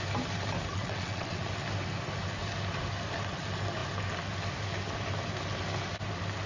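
Thinly sliced beef bubbling and sizzling in its own released juices in a wok, a steady watery hiss: the water from the meat is simmering into a broth. A wooden spatula stirs it now and then, with a low steady hum underneath.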